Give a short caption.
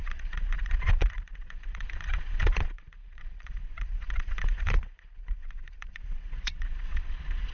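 Mountain bike ridden fast down a rough dirt singletrack: the tyres rumble over dirt and roots, and the bike rattles with sharp knocks over bumps. Wind buffets the camera's microphone throughout.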